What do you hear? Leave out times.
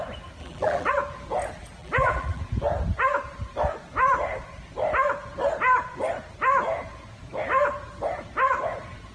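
Beagles barking at a white-tailed doe.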